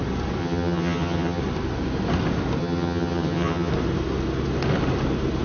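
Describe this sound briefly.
Steady drone of a vehicle driving on a wet highway, heard from inside the cabin: engine and tyre noise with rain and windshield wipers.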